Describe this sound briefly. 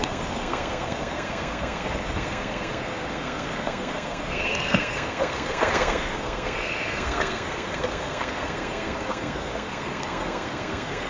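Steady rain falling on a car, heard from inside the car.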